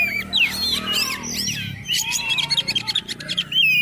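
Kacer poci (magpie-robin) singing a fast, unbroken string of short whistled notes that slide up and down, mixed with sharp clicks.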